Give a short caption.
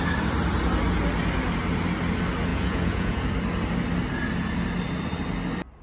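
Chiltern Railways Class 165 diesel multiple unit running past with a steady engine hum and wheel noise, slowly getting quieter as it moves away.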